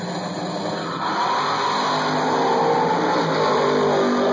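Drag-racing cars launching and accelerating hard down the strip. The engines rev up in rising pitch and get louder about a second in as they pass.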